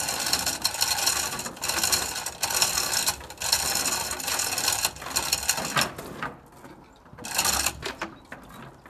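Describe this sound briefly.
Hand-pulled chain hoist lifting a timber beam: a steady clatter of hand chain running through the block and the ratchet pawl clicking, with short breaks in the pulling.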